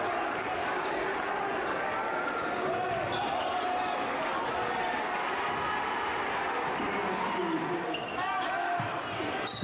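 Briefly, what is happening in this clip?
Gym sound of a basketball game: many voices from the crowd and players, echoing in a large hall, with a basketball bouncing on the hardwood court.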